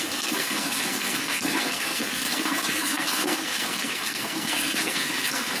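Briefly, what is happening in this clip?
A stream of water pouring steadily into an inflatable paddling pool, with light splashing in the water.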